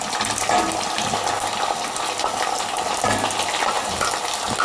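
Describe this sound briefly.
Wooden spoon scraping cooked potato off a plate into a stainless steel saucepan, with a few light knocks and scrapes.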